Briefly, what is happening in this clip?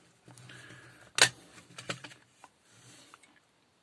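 Plastic clamshell housing of a Black & Decker 14.4 V cordless drill being pulled apart by hand, its press-fit halves coming away.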